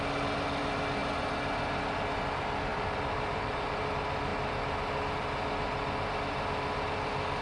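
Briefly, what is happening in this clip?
John Deere 8RX410 tractor's 9.0-litre six-cylinder diesel running steadily while pulling a folding cultivator, a continuous drone with a few held whining tones above it.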